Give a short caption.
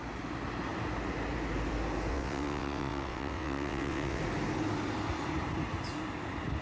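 Street traffic with a tram running along its track toward a stop, cars idling and passing alongside.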